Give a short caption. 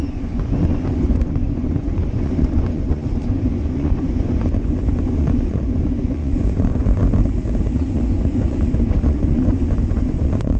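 Wind rushing over a GoPro Hero Session camera mounted on a road bike riding in a pack at speed, mixed with tyre noise on asphalt. It is a steady low rumble with a hum.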